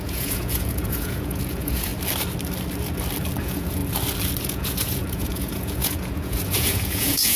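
Thin plastic packet crinkling and tearing as it is worked open, then dried red kidney beans pouring out of it into an aluminium pot near the end.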